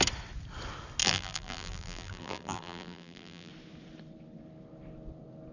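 A few sharp knocks on a plastic fishing kayak as a caught fish is handled, over low rumbling wind noise on the microphone. The rumble dies away about halfway through, leaving a faint steady hum.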